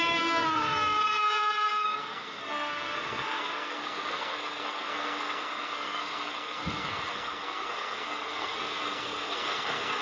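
An Indian Railways electric locomotive sounds its horn loudly for about two seconds as it passes at speed, the pitch dropping as it goes by. Then comes the steady rushing and rattling of its passenger coaches running past.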